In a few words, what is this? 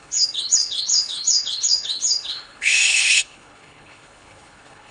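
tit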